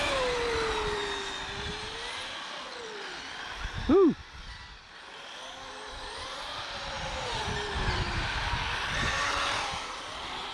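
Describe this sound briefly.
Electric RC cars running on asphalt, their brushless motors whining up and down in pitch with the throttle.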